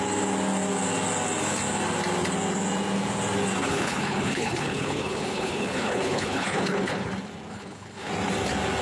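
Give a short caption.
Automatic vertical pouch-packing machine with an auger powder filler running: a steady mechanical hum with a motor whine.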